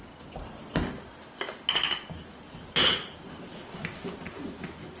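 A wooden rolling pin rolling out shortcrust pastry on the metal base of a tart tin, knocking and clinking against it a few times; the loudest knock comes about three seconds in and has a short metallic ring.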